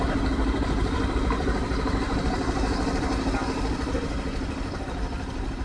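River taxi boat's engine idling steadily: a constant low rumble with a steady hum.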